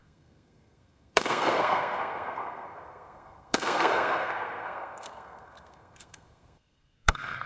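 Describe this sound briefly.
Semi-automatic pistol shots.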